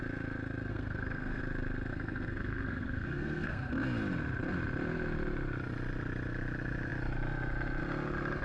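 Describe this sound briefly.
Sport ATV engine running and revving up and down as the quad is ridden, heard from a helmet-mounted camera.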